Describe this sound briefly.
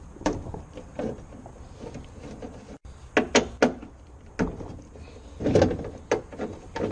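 Ratchet wrench with a 10 mm socket clicking in quick even runs as bolts are worked on a car door's inner steel panel, with scattered knocks and taps of tools and hands against the door.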